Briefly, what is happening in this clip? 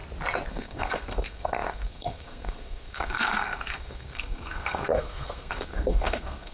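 A person biting and chewing cinnamon rolls: many small clicks and crunches of mouth sounds throughout, a little louder in a few spots.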